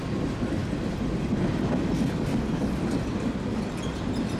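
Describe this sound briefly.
Long freight train of garbage-container cars rolling steadily past at close range, a continuous rumble of wheels on rail. It sounds empty, which the filmer takes to mean the container cars are running back empty.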